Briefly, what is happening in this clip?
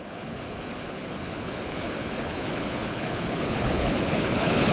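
Sea surf surging in and breaking against a rocky shore.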